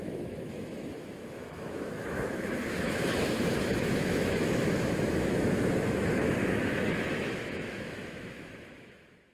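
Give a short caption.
Steady outdoor rushing noise of wind and open water that swells and eases.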